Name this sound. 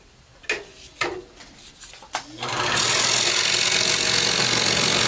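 scroll saw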